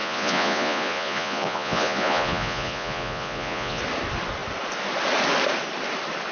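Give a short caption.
Shallow lake water sloshing softly around a wading angler, with wind on the microphone.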